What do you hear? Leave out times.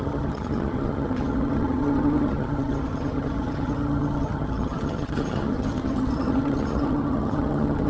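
Mercedes-Benz Citaro city bus engine idling while the bus stands still: a loud, steady drone with a humming tone that wavers slightly.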